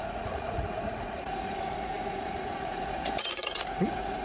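Lapidary flat lap running with a steady hum while a quahog shell piece is ground on its diamond pad. About three and a half seconds in comes a quick burst of rattling clicks: the spinning pad whips the shell out of the fingers and it clatters against the lap's splash pan.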